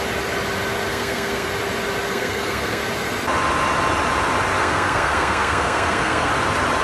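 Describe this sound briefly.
Steady engine and airflow noise inside a Tu-22M3 bomber's cockpit in flight.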